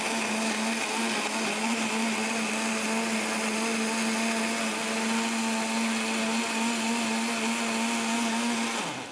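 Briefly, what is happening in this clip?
Countertop blender running, pureeing sweet potato, a collard green leaf and ice-cold water.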